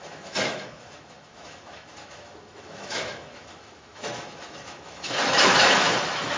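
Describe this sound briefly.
Rabbits scuffling and shifting about on the wire floor of a hutch during a breeding attempt.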